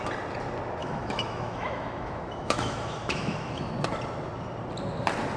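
Badminton rally: rackets strike the shuttlecock with sharp cracks, the loudest about two and a half seconds in and again near the end, with fainter hits between. Short shoe squeaks on the court floor come between the shots.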